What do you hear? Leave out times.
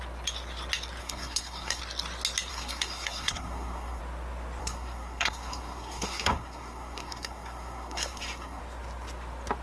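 Egg and duck meat frying in a pan on a gas hob, sizzling with crackles.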